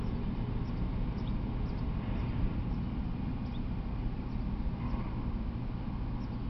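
A low, steady rumble with short, faint, high chirps of small birds, one every half second or so.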